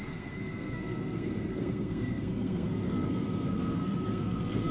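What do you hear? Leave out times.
Helicopter running close by.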